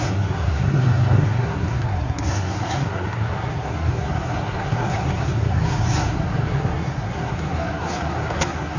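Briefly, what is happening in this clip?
Small electric drum concrete mixer running steadily, turning a batch of concrete with a low, even sound, with a few short scrapes over it.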